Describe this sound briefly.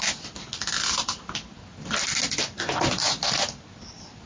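Grocery packaging crinkling and rustling as items are handled, in about seven short bursts with brief pauses between them.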